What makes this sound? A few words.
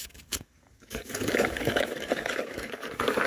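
plastic packaging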